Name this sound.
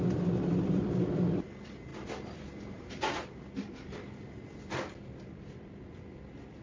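motor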